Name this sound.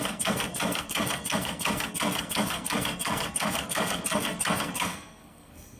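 spot welder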